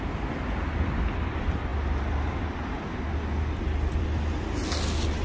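London double-decker bus engine running as the bus pulls past close by, over steady road-traffic noise, with a short hiss about four and a half seconds in.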